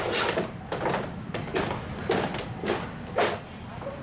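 Footsteps on a wooden floor at walking pace, about two steps a second, each a short, sharp knock.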